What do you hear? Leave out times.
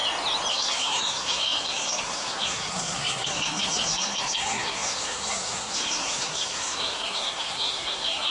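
Several songbirds singing at once, with many overlapping warbling phrases and fast rattling trills, over a steady background hiss.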